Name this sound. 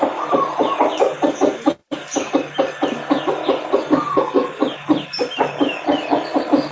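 zebra dove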